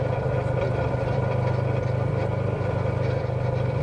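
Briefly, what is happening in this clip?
Polaris RZR XP 1000 side-by-side's twin-cylinder engine running steadily as it drives along a gravel track.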